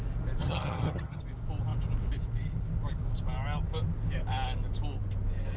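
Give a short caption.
Dodge Viper GTS's naturally aspirated V10 engine.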